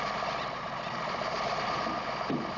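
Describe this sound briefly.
Caterpillar D7H dozer's diesel engine running steadily as the dozer creeps back along a lowboy trailer deck.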